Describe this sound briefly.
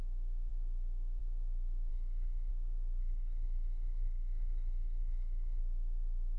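Several separate clicks and knocks.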